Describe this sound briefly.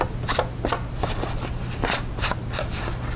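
Clusters of light, quick taps and paper rustling from hands at a craft table.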